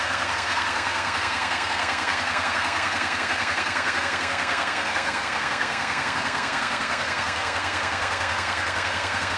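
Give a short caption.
2009 Kawasaki Vulcan 500 LTD's 498 cc parallel-twin engine idling steadily.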